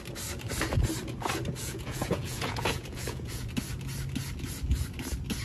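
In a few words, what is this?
spray bottle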